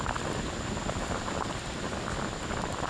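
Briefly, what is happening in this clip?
Pork and chili simmering in sauce in a wok over a wood fire: a dense, steady bubbling and sizzling crackle.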